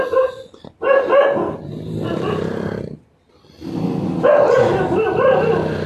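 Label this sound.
dog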